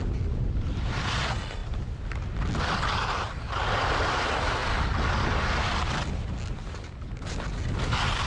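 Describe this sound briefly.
Wind buffeting a moving microphone as a low, steady rumble, with skis carving down firm groomed snow: a hissing scrape swells up at each turn, about half a dozen times.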